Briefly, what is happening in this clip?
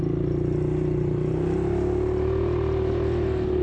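A motor vehicle's engine running steadily.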